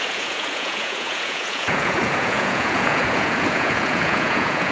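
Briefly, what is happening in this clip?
Shallow rocky river rushing over stones in rapids, a steady rush of water.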